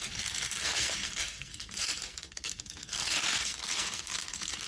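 Small plastic bags of diamond painting drills crinkling as they are handled and sorted, on and off several times.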